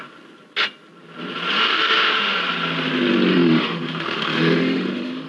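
A car engine starting and revving as the car pulls away, its pitch rising and falling. A short click comes about half a second in, before it.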